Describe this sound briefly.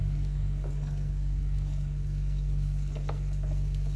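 Sliced pig ears stir-frying in a pan of oil: light sizzling with scattered clicks of a utensil stirring and scraping, over a steady low hum.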